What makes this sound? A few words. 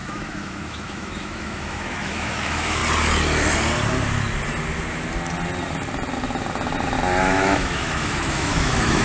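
motorcycle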